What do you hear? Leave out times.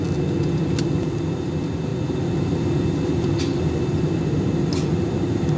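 Cabin noise of an Airbus A320 descending toward landing, heard from a window seat over the wing.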